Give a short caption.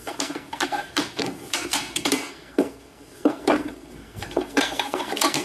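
Irregular clicks, clacks and knocks of quick-release bar clamps being loosened and pulled off, and a wooden block being handled and lifted off a metal drill press table.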